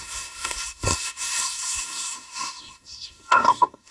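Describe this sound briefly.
Steel cooking pot being emptied and rinsed at a water tank's tap: small knocks and clinks of a metal utensil against the pot.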